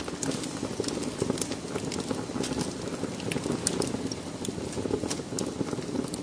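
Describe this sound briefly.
Wood fire in a fireplace crackling, with many irregular sharp pops and snaps over a low, steady rush of the burning logs.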